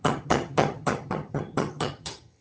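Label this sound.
hand tools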